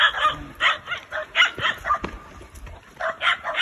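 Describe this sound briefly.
Several boar-hunting dogs barking and yipping in a rapid, irregular run of short, excited calls.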